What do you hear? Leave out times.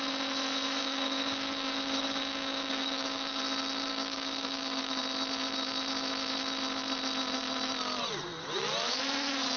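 FPV quadcopter's electric motors and propellers whining, the pitch rising and falling with the throttle.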